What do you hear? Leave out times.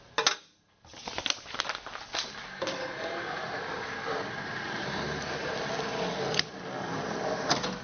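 Handling and cutting of a printed sign face's plastic backing film.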